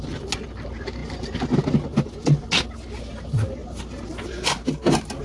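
Sharp clicks and knocks of a screwdriver working out screws and a freezer's metal back access panel being pulled off. There are three quick knocks about halfway through and two more near the end, over a low steady hum.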